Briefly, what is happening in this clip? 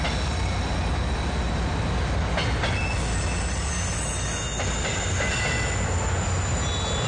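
A CN freight train's diesel locomotives running low and heavy across a steel girder bridge.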